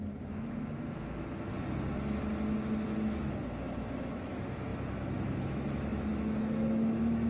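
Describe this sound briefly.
Ikarus 412 city bus heard from inside the passenger cabin while under way: a steady diesel drone with road noise. The engine note climbs a little.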